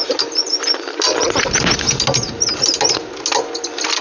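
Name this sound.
wrench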